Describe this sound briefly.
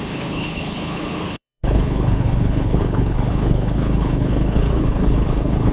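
Bajaj Platina 100 cc motorcycle's single-cylinder engine running while riding a rough dirt track.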